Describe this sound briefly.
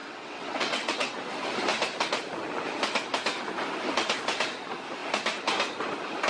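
Railway carriages rolling past at close range, their wheels clicking over the rail joints in a steady, repeating rhythm of paired knocks.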